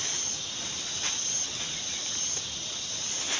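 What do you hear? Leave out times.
Steady high-pitched insect chorus, with a few sharp clicks.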